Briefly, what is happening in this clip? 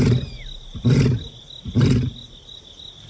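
Male lion roaring.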